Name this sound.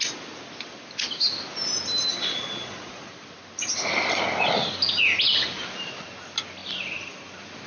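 blowing on tinder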